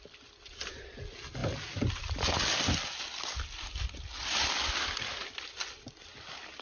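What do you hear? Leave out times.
Irregular rustling and brushing of forest undergrowth as someone moves through the plants, with a few short snaps and clicks.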